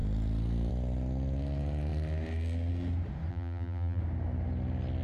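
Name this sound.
engine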